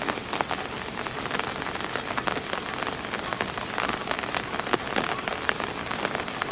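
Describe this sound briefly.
Steady rain falling: a continuous hiss dotted with many small ticks of individual drops.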